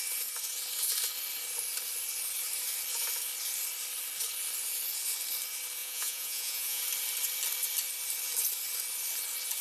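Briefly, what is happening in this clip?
Vacuum cleaner with a brush nozzle running, a steady airy hiss with a constant motor whine.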